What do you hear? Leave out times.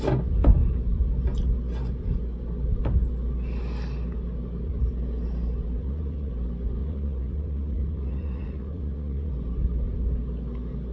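Soft intermittent rubbing and scraping of a makeup brush and palette being worked, over a steady low hum.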